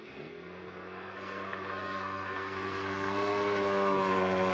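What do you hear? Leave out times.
Radio-controlled aerobatic model airplane's engine and propeller.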